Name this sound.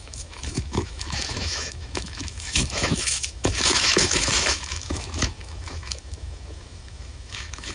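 tissue paper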